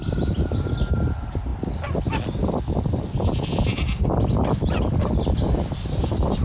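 A flock of domestic geese honking and gabbling in short, overlapping calls, over a low rumble.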